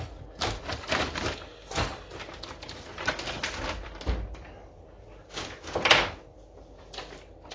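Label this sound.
plastic bag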